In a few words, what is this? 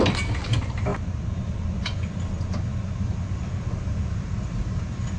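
car subframe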